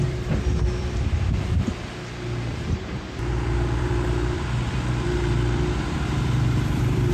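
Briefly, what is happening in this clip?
Diesel engine of a long-reach excavator on a floating pontoon running steadily.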